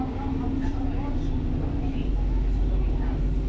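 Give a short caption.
A bus's diesel engine and drivetrain, heard from inside the passenger saloon as the bus drives along, with a steady drone and a low rumble that swells and fades.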